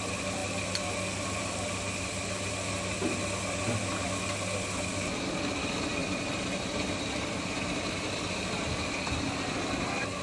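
A steady machine hum over a constant noisy background; the deepest part of the hum stops about four and a half seconds in.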